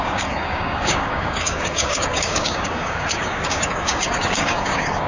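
A toddler's hands slapping and splashing water in an inflatable paddling pool: irregular sharp splashes, some in quick runs, over a steady background hiss.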